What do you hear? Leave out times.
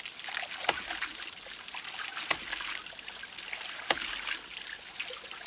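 Hydraulic ram pump starting up: water splashing out of its waste valve.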